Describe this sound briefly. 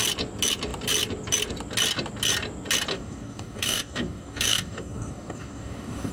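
Hand socket ratchet wrench clicking as it is swung back and forth, working a nut on the shock collar.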